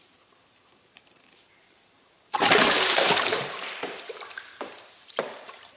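A kujaku koi thrashing in a blue plastic bowl of water. A sudden loud splash comes about two seconds in and dies away over a couple of seconds, followed by two smaller splashes.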